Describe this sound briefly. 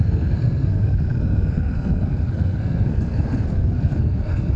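Honda CB500X's parallel-twin engine running at low speed, a steady low rumble, with wind noise on the microphone and a faint wavering whine.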